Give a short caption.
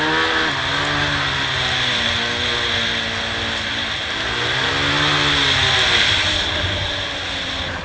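Honda TRX450R quad's single-cylinder four-stroke engine under way.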